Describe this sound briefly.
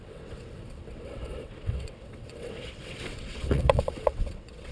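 Mountain bike rolling along a dirt singletrack, heard from a camera on the bike or rider: a steady low rumble of tyres and wind on the microphone.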